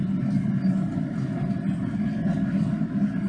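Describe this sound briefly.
Steady rumble of road traffic with no break or change in level, a recorded city-traffic ambience heard through the theatre's speakers.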